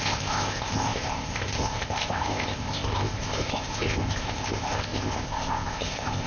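Pit bull mother licking and nuzzling her newborn puppy: irregular wet smacking and clicking, with some snuffling.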